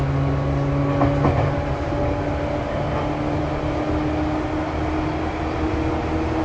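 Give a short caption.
Seibu 2000 series electric train under way. Its motor whine rises steadily in pitch as the train gathers speed.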